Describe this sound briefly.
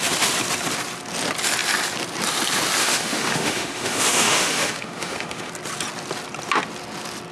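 Plastic bags and packaging rustling and crinkling as they are handled and pulled open by hand, an irregular crackling rustle with short sharp crackles throughout.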